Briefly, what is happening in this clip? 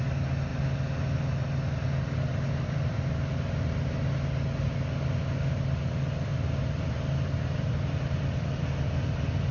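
Light single-engine airplane's engine and propeller running steadily in flight, heard from inside the cabin as a loud, even low hum of constant pitch.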